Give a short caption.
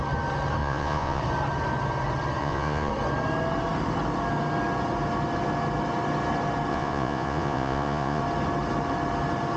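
Tractor-drawn row-crop planter running through corn stalk residue, heard close up from the planter frame: steady mechanical running noise with a held whine.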